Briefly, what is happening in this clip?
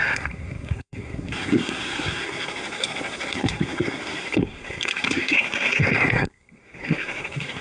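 Sound picked up by an underwater camera below lake ice.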